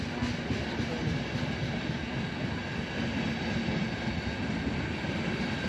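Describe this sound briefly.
Passenger train rolling past along the platform.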